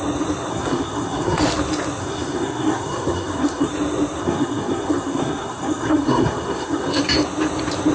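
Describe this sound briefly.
Metal ladle stirring sliced green papaya into a stainless steel pot of broth, with scattered clinks and knocks against the pot over a low steady hum.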